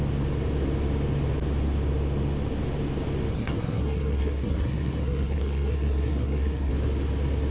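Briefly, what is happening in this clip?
De Havilland Canada Dash 8-100's twin turboprop engines and propellers heard from the flight deck on approach: a steady low drone with several constant tones above it, holding even throughout.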